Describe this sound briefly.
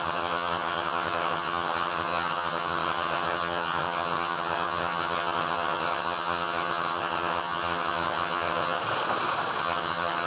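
Tubewell pump discharge: water gushing steadily from the outlet pipe into a concrete tank, a constant rushing sound.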